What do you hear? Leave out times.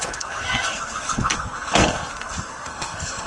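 SUV doors opening and shutting.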